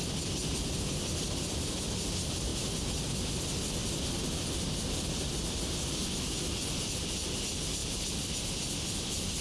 Taitung County, Taiwan - Cicadas sound
Cicadas sound, Traffic Sound
Zoom H2n MS+XY